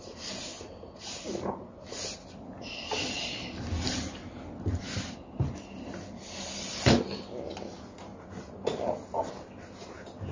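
Glitter slime being squeezed and pulled apart by hand: faint squelches and rustles with a few small knocks on the tabletop, and one sharper click about six and a half seconds in.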